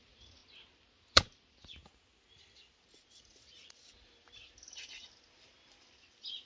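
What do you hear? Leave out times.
Knife chopping raw meat on a wooden cutting board.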